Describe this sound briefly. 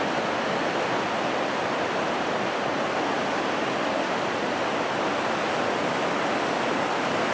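Fast white-water rapids of the upper Yangtze River roaring steadily, with an even rushing sound that does not change.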